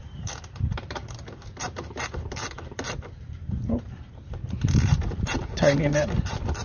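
Socket ratchet clicking in quick, uneven runs of strokes as it loosens the screw of a hose clamp on a rubber air-intake hose.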